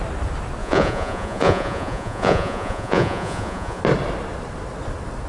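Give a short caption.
Fireworks going off.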